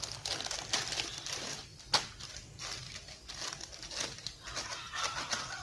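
Plastic packaging crinkling and rustling in irregular crackles as a gauze pad is handled and pulled out of its packet, with one sharp crackle about two seconds in.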